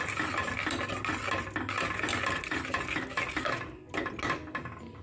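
Metal spoon stirring thick, creamy curry gravy in an open pressure cooker, scraping and clinking against the pot's sides and base in an uneven run of clicks. It is stirred without pause because the cream has just gone in and could split.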